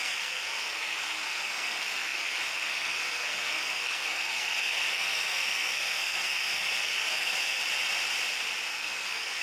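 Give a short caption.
Steam locomotive blowing off steam.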